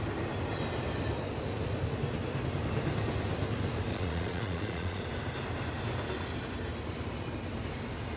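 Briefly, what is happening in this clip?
Double-stack intermodal container cars of a freight train rolling past on the rails, a steady rumble and clatter of wheels and cars.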